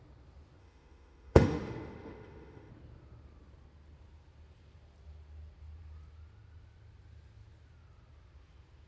Av 2 Sur, San Baltazar Campeche, Puebla, Pue., Mexique - Puebla - Mexique
Puebla - Mexique
Ambiance matinale sur le toit de l'Alliance Française - Un joue comme un autre à Puebla